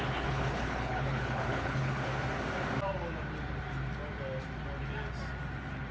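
A bus engine idling with people talking over it. About halfway through it cuts to a quieter open-air sound with faint voices.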